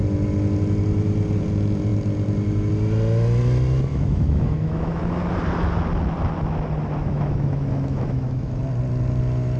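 Sport motorcycle engine heard from the rider's seat, its revs climbing steadily over the first four seconds. The engine then holds a steady note under a rush of noise for a few seconds, and the revs rise again near the end.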